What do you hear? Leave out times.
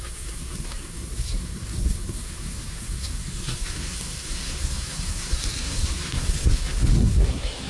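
Wind buffeting the microphone.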